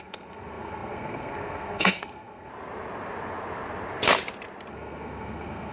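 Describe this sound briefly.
Edgun Leshiy 2 semi-automatic .22 PCP air rifle firing pellets.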